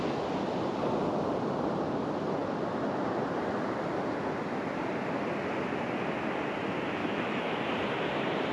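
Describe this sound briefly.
Ocean surf breaking and washing up a sandy beach: a steady rush of water and foam.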